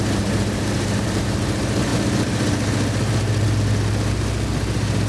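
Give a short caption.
New Standard biplane's radial engine and propeller running steadily, heard from the open cockpit with wind rush over the microphone.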